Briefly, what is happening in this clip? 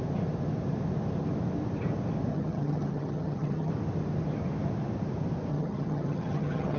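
Steady low engine rumble.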